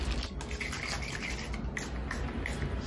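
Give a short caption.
Plastic packaging crinkling and rustling as it is cut open with scissors, with a few sharp clicks.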